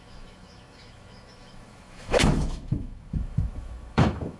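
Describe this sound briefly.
An Adams MB Pro Black 6-iron striking a golf ball off a hitting mat into a simulator impact screen.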